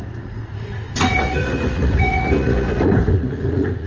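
Keio 8000 series electric train running along the line, a steady low rumble of wheels on track. From about a second in, a louder rushing noise with brief high-pitched tones comes in, and there is a heavy low thump near the end.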